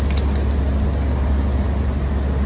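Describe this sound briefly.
A steady low rumble, with a few scattered light clicks from a machete cutting and peeling a cassava root.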